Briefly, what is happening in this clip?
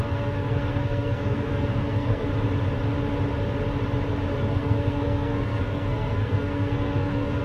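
Laminar flow cabinet's blower fan running steadily: an even rush of air with a constant hum.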